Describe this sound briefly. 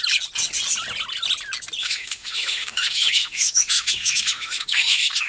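Many budgerigars chattering together: a constant stream of quick, overlapping high chirps and warbles.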